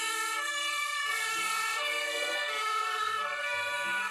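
Fire engine siren sounding continuously, its pitch stepping back and forth between tones.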